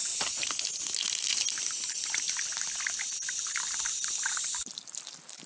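Water from a garden hose pouring into a rusty cast-iron teapot, splashing as it fills. The sound drops away abruptly about five seconds in.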